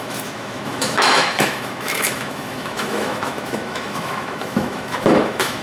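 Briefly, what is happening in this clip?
Hands opening a cardboard shipping box and pulling out a boxed laptop: rustling, scraping and knocks of cardboard and packing.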